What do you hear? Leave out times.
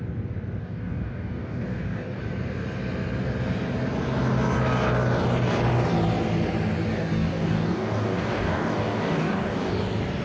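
Engine noise of a passing heavy vehicle, with a steady low hum.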